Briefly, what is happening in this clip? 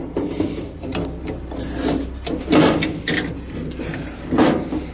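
Steel drum-brake hardware scraping, clinking and clicking irregularly as a return spring and the star-wheel adjuster are worked into place on the brake shoes.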